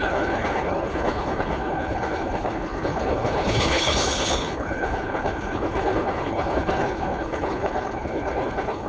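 Passenger train running through a level crossing: steady rumble with the clickety-clack of wheels over rail joints, and a short burst of hiss about three and a half seconds in.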